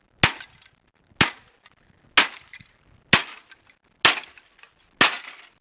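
Kershaw Camp 12 machete chopping into a plastic Sharp stereo unit: eight sharp chops about a second apart, each cracking and breaking the plastic casing.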